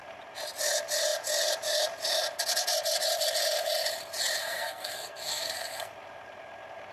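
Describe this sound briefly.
Wood lathe running steadily while a hand-held turning tool cuts into the spinning wooden blank, roughing it out and tapering it down.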